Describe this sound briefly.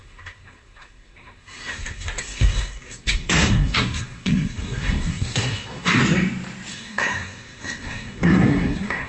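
Metal doors of a Zremb passenger lift banging and slamming several times as they are opened and shut.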